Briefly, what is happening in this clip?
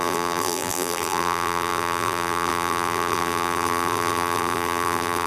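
Sieg SX2P mini mill running with an end mill cutting into a metal crank web, a steady motor and cutting whine.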